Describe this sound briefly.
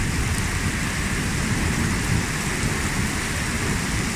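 Steady rain from a thunderstorm.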